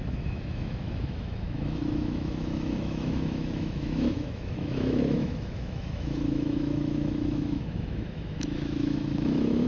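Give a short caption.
Beta 500 RR-S single-cylinder four-stroke dual-sport motorcycle engine running along a dirt trail under changing throttle.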